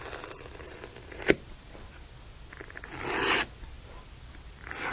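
Swivel knife cutting through vegetable-tanned saddle skirting leather: a sharp click about one and a half seconds in, then two short scratchy cutting strokes, one about three seconds in and one near the end.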